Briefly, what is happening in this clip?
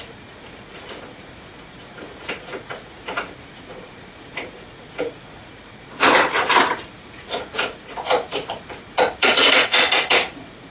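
Small steel hardware clinking and clicking by hand as a bolt and nut are fitted to a bent steel L-bracket on an aluminum plate: scattered light taps.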